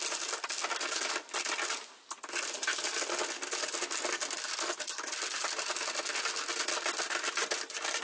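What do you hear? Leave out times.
Screwdriver driving the mounting screws of a doorknob lockset: a long run of rapid small clicks and scraping, pausing briefly a few times.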